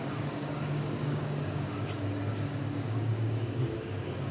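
Steady low machine drone, with one faint light metal clink about two seconds in.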